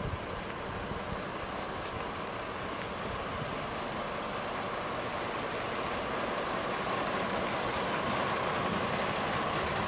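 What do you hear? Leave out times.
Heavy truck engine idling nearby.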